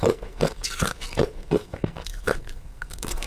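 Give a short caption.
Crushed ice being bitten and chewed, picked up close by a lapel microphone: a rapid, continuous run of sharp crunches.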